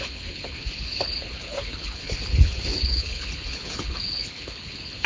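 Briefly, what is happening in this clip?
A cricket chirping faintly.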